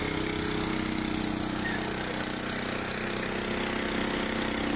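Small engine of a portable CIPSA concrete mixer running steadily while mixing concrete for a slab pour, a loud, rattly drone.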